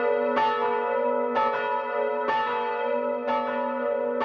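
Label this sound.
church bell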